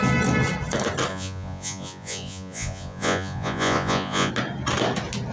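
Fabric scissors snipping through dark fabric, cutting out a curved panel along a chalk line: a run of short, crisp snips, a couple each second. In the first second there is also a brief pitched tone and a dull bump.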